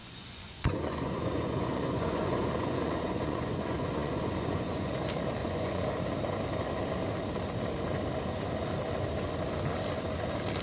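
A single sharp click about half a second in, then at once a steady, low rushing noise that carries on unbroken.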